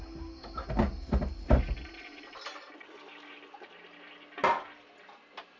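A run of heavy thumps over a deep rumble for about two seconds. Then, more than a second before the end, a single sharp clattering knock as a carved wooden figurine drops onto the wooden floorboards.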